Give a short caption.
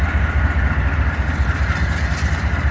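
Diesel freight locomotive shoving a rail train, its engine working with a steady low rumble that slowly fades as it moves away.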